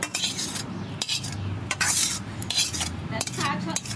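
Metal kitchen utensils clinking and scraping in irregular sharp strokes, about six of them.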